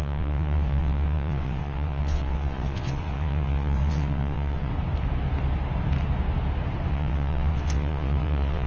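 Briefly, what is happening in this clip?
Car driving at speed through a road tunnel, heard from inside the cabin: a steady low rumble of engine and tyre noise, with a few faint clicks.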